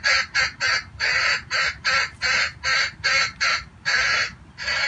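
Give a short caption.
Wild junglefowl calling.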